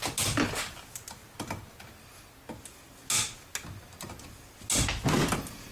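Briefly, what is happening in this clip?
Wire cutters snipping through a dishwasher door's wiring and plastic clips, in irregular sharp clicks and snaps.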